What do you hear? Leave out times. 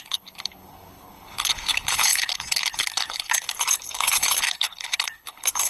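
Metal jingling and clicking right at the camera from a running dog's collar and harness hardware shaking with each stride.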